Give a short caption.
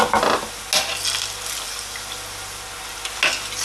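Plantain pieces sizzling faintly in hot oil during their first fry, while a metal fork lifts them out and clinks against the stainless steel pot a few times.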